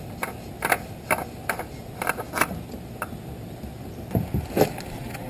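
Light clicks and clinks, about two a second, as a spin-on oil filter is twisted off a Honda CBR929RR motorcycle engine by hand, then two dull knocks about four and a half seconds in. Near the end a faint steady trickle of oil draining from the old filter into a drain pan.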